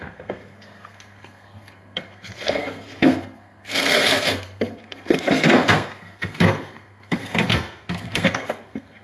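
A freezer drawer pulled open and frozen food in plastic bags and tubs rummaged through: rustling plastic and clattering knocks in repeated bursts, beginning about two seconds in.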